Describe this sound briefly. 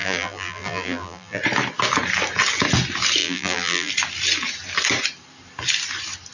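Hand mixing flour into a wet yeast mixture in a bowl: irregular squelching and gritty rubbing of damp flour, with short sharp clicks.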